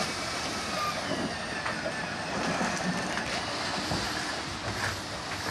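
Dense-pack cellulose insulation being blown through a hose and nozzle into a wall cavity: a steady rushing of air and fibre, with faint small ticks.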